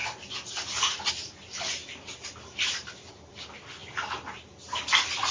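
Water splashing and sloshing in a plastic basin as a puppy is washed by hand, in small irregular splashes.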